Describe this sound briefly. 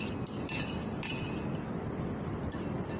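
Metal spoon clinking and scraping against a small metal cup as beaten egg is scraped out of it into a cooking pot.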